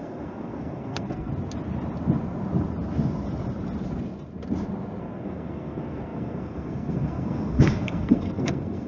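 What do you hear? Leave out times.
Steady engine rumble heard from inside a pickup's cab, broken by occasional sharp knocks.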